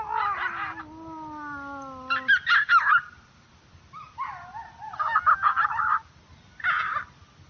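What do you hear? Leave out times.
A string of meow-like calls, some short and some drawn out, several gliding down in pitch.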